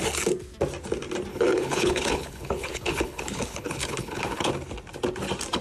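Small cardboard retail box being opened by hand: flaps pulled open, with a peeled-off plastic seal rustling. Irregular taps, scrapes and crinkles, a few sharper knocks among them.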